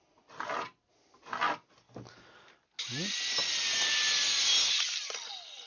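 Two quick pencil strokes along a speed square on a barn board, then a Craftsman 7-1/4-inch circular saw spins up suddenly about three seconds in and cuts through the board for about two seconds. It then winds down, its pitch falling as the blade slows.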